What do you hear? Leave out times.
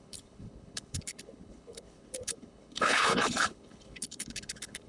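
Scissors snipping fabric in many short, irregular cuts, trimming excess appliqué fabric close to a tack-down stitch line.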